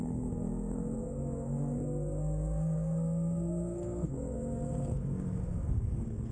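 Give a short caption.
BMW M3's twin-turbo straight-six under hard acceleration, heard from inside the cabin.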